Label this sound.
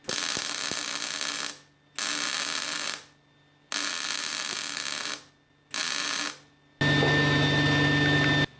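welder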